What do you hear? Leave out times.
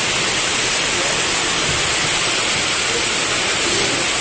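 Steady hiss throughout, with a few faint soft knocks as raw meat chunks are set into an aluminium pot.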